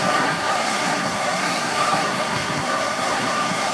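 Steady engine-like running noise with a thin, steady high tone through it, from a large cargo ship driving in toward the beach to be run aground.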